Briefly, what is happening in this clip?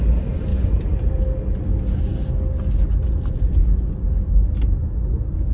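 Low rumble of a car's engine and tyres heard from inside the cabin as the car rolls slowly, with a few faint clicks and ticks scattered through it.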